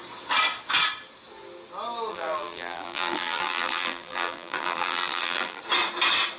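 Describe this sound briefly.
Catfish fillets sizzling in hot seasoned oil in a cast-iron skillet, with repeated sharp clinks and clatter of dishes and utensils as a plate is got ready.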